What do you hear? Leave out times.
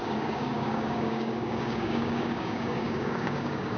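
IMCA stock car engines racing, several running at once in a loud, steady drone with engine tones layered over one another.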